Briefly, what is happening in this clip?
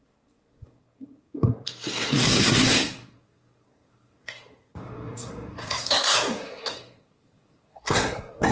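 Cordless drill/driver driving screws in short bursts to fix a ceiling fan mounting bracket to the electrical box.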